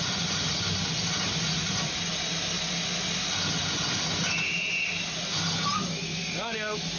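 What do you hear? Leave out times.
Steam hissing steadily from GWR Modified Hall 4-6-0 steam locomotive No. 6990 standing at a platform.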